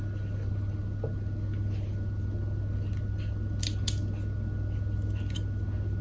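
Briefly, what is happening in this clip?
LEGO plastic bricks being handled and pressed together by hand: scattered small clicks and rustles, over a steady low hum.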